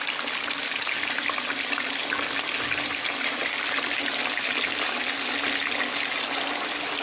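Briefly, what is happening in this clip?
Fish pieces wet with a yogurt-and-lemon marinade deep-frying in hot oil in a karahi: a steady, dense sizzle and crackle as the moisture boils off.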